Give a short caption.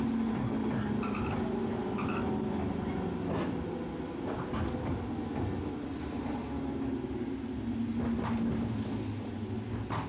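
JR Kyushu 103 series electric train running inside the car, its MT55 traction motors whining with a pitch that falls steadily as the train slows into a station.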